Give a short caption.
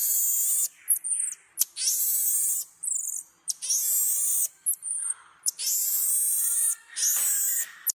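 A marmoset calling over and over.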